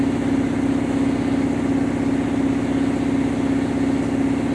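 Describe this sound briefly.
A shop machine running steadily, a strong even hum with a slight regular pulsing and no change in pitch or level.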